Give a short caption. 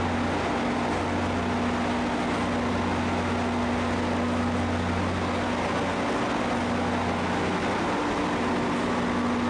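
Steady low drone of stationary commuter trains idling at a platform, a constant deep hum with a higher steady tone that fades in and out.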